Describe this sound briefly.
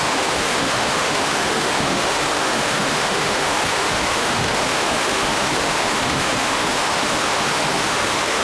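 A long hanging string of Chinese firecrackers going off in one unbroken, dense crackle, very loud throughout.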